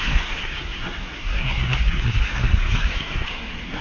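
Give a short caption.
Wind blowing over the microphone and water moving along the hull of an outrigger bangka travelling with its engine off.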